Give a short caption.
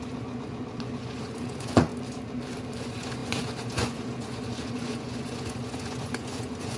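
A steady electrical hum from an appliance runs throughout.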